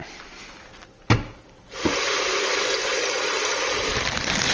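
A single sharp knock about a second in, then water running steadily from a kitchen tap into the sink around the lidded brew kettle, filling its ice bath to cool the wort.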